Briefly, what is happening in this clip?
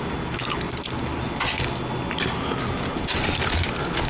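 Close-miked chewing and mouth sounds of a person eating.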